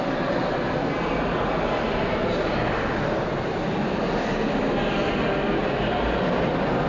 cologne, alteburger wall, neues kunstforum - koeln, sued, alteburger wall, neues kunstforum 02
vernissagepublikum abends
soundmap nrw:
social ambiences/ listen to the people - in & outdoor nearfield recordings